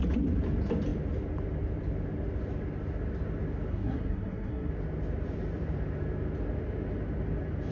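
Ezh3-series metro train standing at the platform, its onboard equipment giving a steady hum, with a brief loud burst right at the start. A faint hiss comes in near the end.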